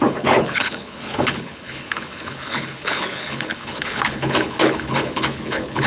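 Steel threaded rod being turned by hand into a rivet nut in a pickup bed wall: irregular small metallic clicks and scrapes as the threads catch.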